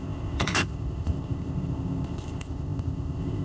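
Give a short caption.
Steady low rumble of a car cabin, with a few short sharp clicks and clinks as plates and food are handled.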